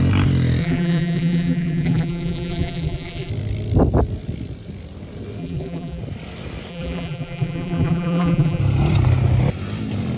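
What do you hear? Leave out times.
ATV engines running and revving as the quads are ridden over dirt and grass, the engine pitch rising and falling with the throttle.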